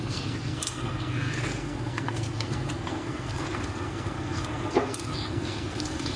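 Street ambience: a steady low hum typical of road traffic, with scattered sharp clicks and one louder knock about four and a half seconds in.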